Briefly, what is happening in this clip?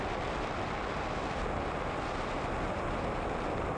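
Steady rush of airflow over the onboard camera of an Easy Star 2 RC model plane in flight, with a few brief hissier surges now and then.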